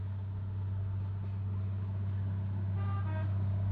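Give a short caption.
Narrow-gauge Bo-Bo diesel locomotive's engine running as it approaches, a steady low hum growing louder as it draws near.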